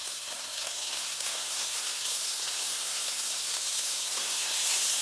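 Vegetables and grains frying in hot oil in an enameled cast-iron pan, a steady sizzle that swells slightly about four and a half seconds in.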